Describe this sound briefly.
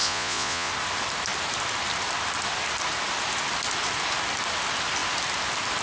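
Steady rain falling in an even hiss.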